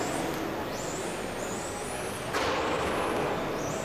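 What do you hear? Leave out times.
Electric RC racing cars' motors whining, the high-pitched whine rising again and again as the cars accelerate.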